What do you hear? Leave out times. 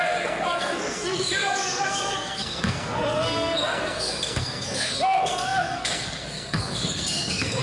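Basketball game sounds in a large gym: a ball bouncing on the hardwood court as it is dribbled, with players and spectators calling out indistinctly, all echoing in the hall.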